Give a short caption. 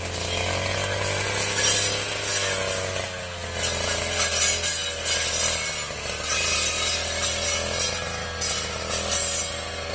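Powercat PCMF52 two-stroke brush cutter running under load, revving up and down in repeated surges as its head cuts through weeds and brush.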